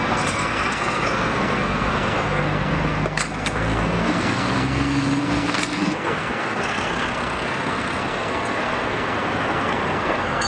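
Road traffic noise: a steady rush of passing vehicles, with one vehicle's engine rising slightly in pitch as it goes by about two to five seconds in. A couple of brief clicks come near the middle.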